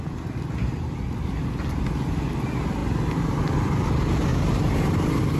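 Road traffic: a passing vehicle's engine and tyre noise grows louder over the last couple of seconds, over a steady low rumble.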